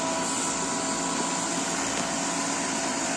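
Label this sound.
backhoe loader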